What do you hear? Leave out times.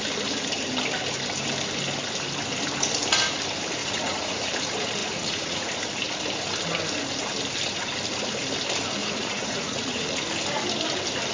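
Water trickling steadily from the spouts of a small street fountain into its stone basin.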